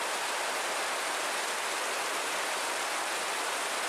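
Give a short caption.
Heavy rain pouring down steadily, heard from under a corrugated metal porch roof.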